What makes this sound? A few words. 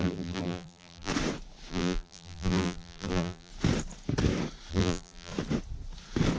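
footsteps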